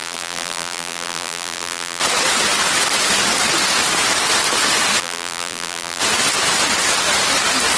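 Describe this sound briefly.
Steady rain falling: a continuous even hiss with faint scattered drop ticks.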